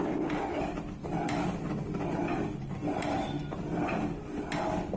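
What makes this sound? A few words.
spatula stirring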